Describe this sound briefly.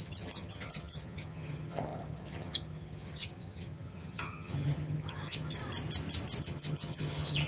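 Velvet-fronted nuthatch calling.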